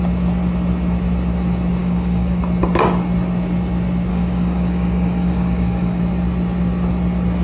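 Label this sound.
handling noise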